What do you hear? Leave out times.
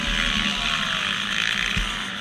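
Dirt bike engine heard from the rider's own bike, its pitch rising and falling with throttle and gear changes.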